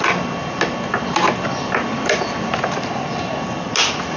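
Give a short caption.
Sparse, irregular clicks and taps of a screwdriver and small screws against the hard plastic housing of a Hyundai Veloster power-folding side mirror as it is being taken apart.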